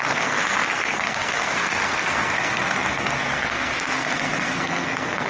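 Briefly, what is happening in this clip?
Steady rain falling, a dense, even hiss of drops.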